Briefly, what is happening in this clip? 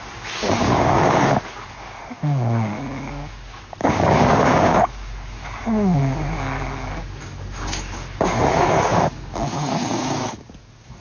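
Loud snoring sounds in a slow breathing rhythm.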